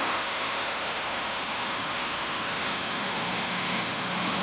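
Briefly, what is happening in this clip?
Sullair 900H portable diesel air compressor running steadily: a strong high-pitched rushing noise over the engine's drone.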